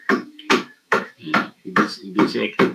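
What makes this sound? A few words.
voice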